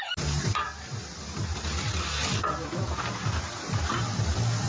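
A mountain bike climbing stone steps: a steady hiss and low rumble with a faint high steady tone, broken by a few sharp clicks and knocks from the bike.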